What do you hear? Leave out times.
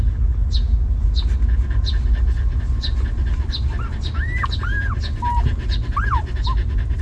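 Mother dog panting steadily while nursing her newborn puppies.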